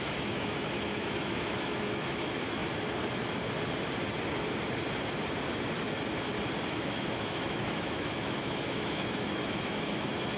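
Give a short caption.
Loud, steady din of an aluminium can production line: conveyors and machines running continuously, a dense noise with faint steady hums.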